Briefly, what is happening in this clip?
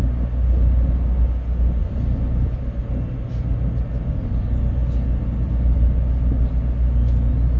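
Steady low drone of a ship's onboard machinery, a deep rumble with a hum at several pitches.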